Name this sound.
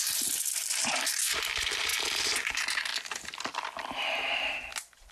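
chewing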